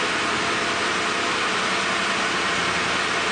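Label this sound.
car engine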